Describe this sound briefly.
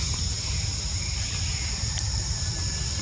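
Insects trilling in a steady high-pitched chorus, two unbroken tones, over a low rumble.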